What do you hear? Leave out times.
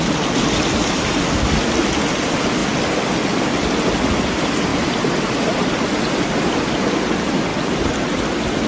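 Small shallow stream running steadily over rocks: an even, continuous water noise.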